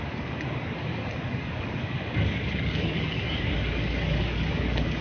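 Steady hum of road traffic and car engines, with a deeper rumble that grows louder about halfway through.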